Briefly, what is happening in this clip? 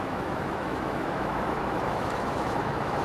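Steady rushing outdoor background noise on the nest camera's microphone, with a few faint high clicks.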